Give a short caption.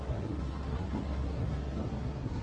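Wind buffeting the microphone of a camera on a moving motorcycle, over the steady low hum of the motorcycle's engine.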